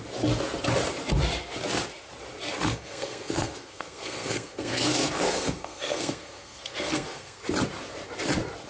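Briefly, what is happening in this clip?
Hands kneading a large batch of bread dough in a metal basin: a steady run of uneven pressing and slapping strokes, with the dough rubbing and scraping against the basin.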